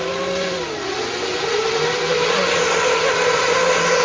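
FPV quadcopter's brushless motors and propellers whining at low throttle. The pitch rises and falls about half a second in, then holds steady and grows slowly louder as the quad is lifted gently on the pad.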